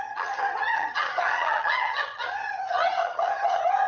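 A man and a woman laughing continuously, a stream of short laughs one after another with no words.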